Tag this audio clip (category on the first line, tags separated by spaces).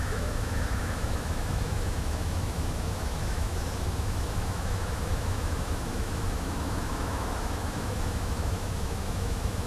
Soundscapes > Nature
alice-holt-forest artistic-intervention